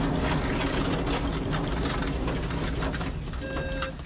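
Glider's landing wheel rolling over a grass airstrip just after touchdown: a loud steady rumble with many small knocks and rattles from the airframe, easing off after about three seconds. Near the end, two short beeps at one pitch.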